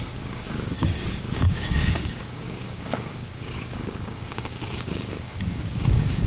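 Domestic cat purring steadily right at the microphone, with brief knocks about a half and one and a half seconds in.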